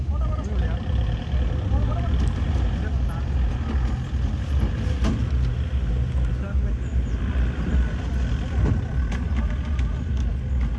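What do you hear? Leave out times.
A soft-top off-road jeep's engine running at low revs with a steady low rumble, mixed with the voices of onlookers close by.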